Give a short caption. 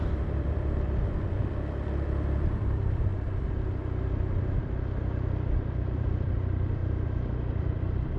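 Steady low rumble of a moving vehicle's engine and wind on the microphone, with other vehicles passing by briefly a few times.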